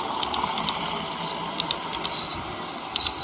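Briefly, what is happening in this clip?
OO gauge model train, a diesel locomotive hauling flat wagons, running past on the track, its wheels clicking irregularly over rail joints over a steady running hiss, with a thin high squeal coming and going.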